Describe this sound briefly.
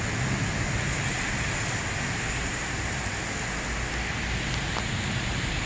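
Heavy rain pouring steadily in a thunderstorm.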